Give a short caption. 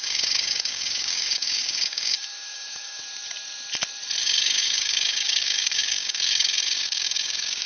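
Hand work on a small piece of wood at a workbench.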